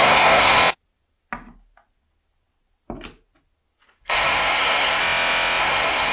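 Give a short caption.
Bench grinder running with a small brass part pressed to the spinning wheel: a loud, steady grinding hiss over the motor's hum.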